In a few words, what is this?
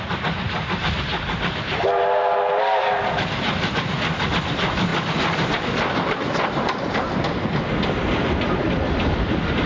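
steam locomotive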